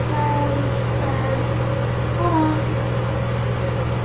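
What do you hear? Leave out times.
A steady low hum.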